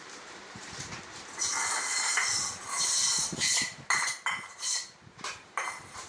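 Stainless-steel plates and bowls clinking and knocking as they are handled on a stone floor. It starts about a second in, with a run of sharp metallic knocks, each ringing on briefly.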